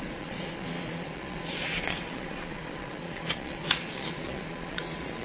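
Paper pages of a paperback book being handled and turned by hand: soft rustling and sliding of paper, with two sharp little clicks about halfway through.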